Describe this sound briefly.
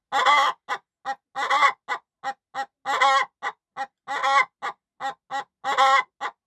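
Laying hen on a straw nest clucking in steady runs of short clucks.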